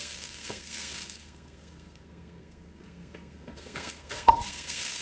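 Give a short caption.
Thin black plastic bag rustling and crinkling as it is set down and pulled open around a box.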